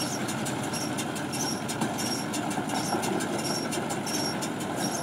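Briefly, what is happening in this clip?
Tractor engine running faintly while it drives a tractor-mounted Gomadhi round straw baler gathering a row of paddy straw.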